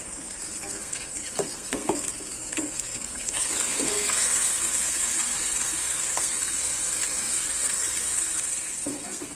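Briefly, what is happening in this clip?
Oil sizzling in a nonstick frying pan as a frozen block of red chili-coated food fries, with the spatula knocking and scraping against the pan from time to time as it is broken up and stirred.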